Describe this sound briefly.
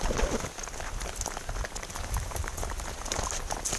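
Domestic pigeons cooing close by.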